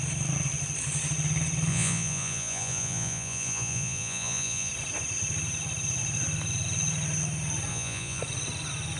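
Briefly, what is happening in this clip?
Night insects, crickets among them, trilling steadily in several high pitches at once, over a low steady rumble.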